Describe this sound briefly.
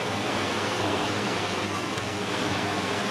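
Steady rushing background noise with a low, even hum beneath it; no distinct calls or knocks stand out.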